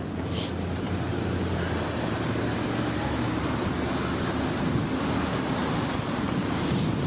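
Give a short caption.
City bus engine running close by, a steady low hum, with street traffic noise.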